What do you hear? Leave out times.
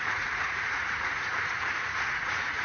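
An audience applauding, long and steady.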